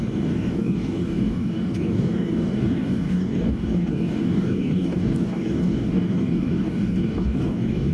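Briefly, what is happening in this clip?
Cabin noise of a Boeing 737-800 taxiing: the CFM56 engines running near idle give a steady low rumble and hum.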